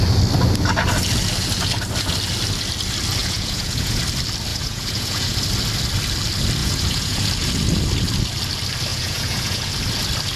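Livewell pump spraying a fan of water into a boat's livewell, a steady splashing trickle that starts about half a second in as the livewell fills.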